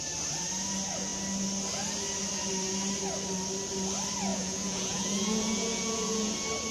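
Compressed-air tool running continuously on a truck body: a strong steady hiss of air over a machine hum, with pitches that repeatedly dip and rise.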